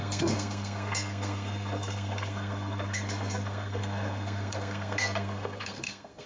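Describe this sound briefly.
Bosch VarioPerfect WAQ283S0 washing machine tumbling a wash load.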